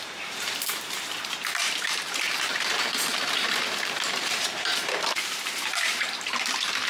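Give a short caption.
Kitchen clatter: utensils, dishes and pans knocking and clinking at irregular moments over a hiss, with voices in the background.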